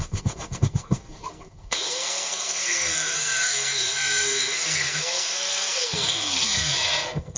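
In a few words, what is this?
angle grinder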